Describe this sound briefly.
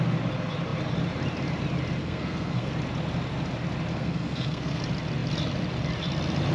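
Classic Ford Mustang V8 engines on the road.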